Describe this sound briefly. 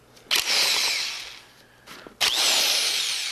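Milwaukee cordless drill spinning bolts out of a BMW M50 engine in short trigger pulls.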